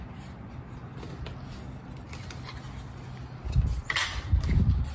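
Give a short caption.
Handling noise of a folded Kel-Tec Sub 2000 carbine being taken from a plastic toolbox and unfolded: scattered clicks, knocks and rustling.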